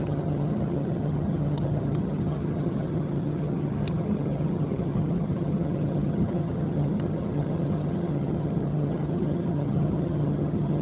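A steady low mechanical drone holding a constant pitch, with a few faint, short high ticks scattered through it.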